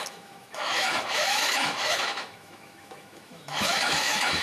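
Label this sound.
scooter starter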